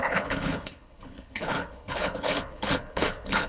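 Bicycle cassette's smallest cog and lockring being refitted by hand on the rear hub's freehub body: a metal scrape and click, then a run of light metallic clicks, about four a second.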